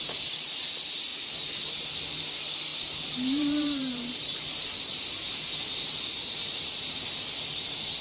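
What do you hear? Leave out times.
Chorus of summer cicadas in the trees, a steady, loud, high hiss.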